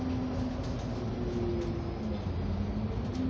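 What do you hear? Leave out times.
Interior noise of an Alexander Dennis double-decker bus on the move: steady engine and road rumble with a hum that shifts in pitch now and then, and light clicks and rattles.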